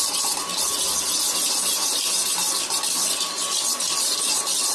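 A metal spoon whipping instant coffee, sugar and a little water in a steel bowl by hand, scraping and clicking against the bowl in quick, even strokes as the mixture froths up.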